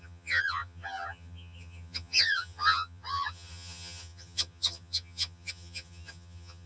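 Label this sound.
baby monkey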